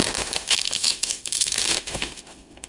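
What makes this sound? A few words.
card pack wrapper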